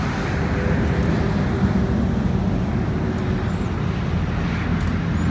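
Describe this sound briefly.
Road traffic.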